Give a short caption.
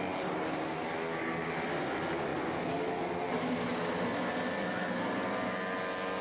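Several small racing motorcycles revving hard as they race past, their engine notes overlapping and rising and falling as the riders accelerate and shift.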